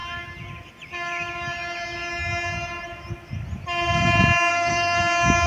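Horn of a distant approaching train, one steady note held in three long blasts with short breaks between them, the last blast the loudest.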